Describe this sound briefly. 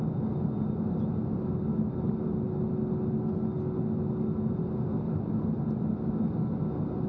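Airbus A320-214's CFM56 engines running at taxi power, heard inside the cabin over the wing as a steady hum with a constant whine on top.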